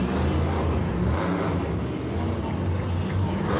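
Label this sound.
monster truck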